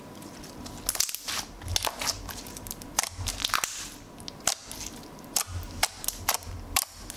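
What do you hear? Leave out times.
Glossy black slime being stretched, squeezed and pressed by hand: irregular sharp pops and clicks, packed closely in places, with wet squishing noise between them.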